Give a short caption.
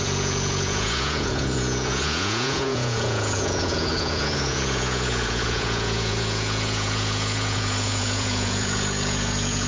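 A 2015 Chevy Cruze's 1.4-litre turbocharged four-cylinder is running with the downpipe off, the turbo exhausting straight out into the engine bay.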